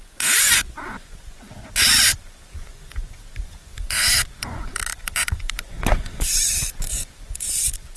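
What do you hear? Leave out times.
Fly reel's click-and-pawl ratchet buzzing in about five short bursts as line is pulled off it.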